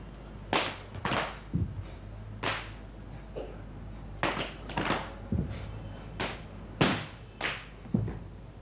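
About a dozen sharp slaps and thuds in uneven succession, several with a deep thump beneath, from performers moving and striking on a stage.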